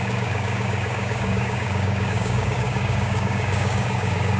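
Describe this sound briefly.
The tracked rice carrier's engine running steadily without a break.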